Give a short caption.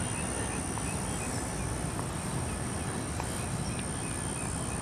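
Outdoor field ambience.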